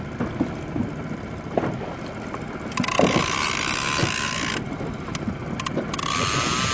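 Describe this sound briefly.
Big-game fishing reel under heavy load from a hooked fish.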